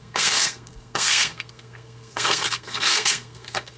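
Benchmade Nim Cub II fixed-blade knife slicing through a glossy magazine page in a series of short rasping strokes, about five, with a quick cluster around two and a half seconds in. This is a paper cut test of a very sharp edge, with the blade taking strips off with barely any pressure.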